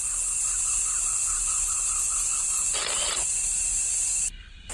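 Loud, steady high-pitched insect chorus. A quick series of short repeated calls comes early on over the chorus. About three seconds in there is a brief sharp double click, and the sound cuts out for a moment near the end.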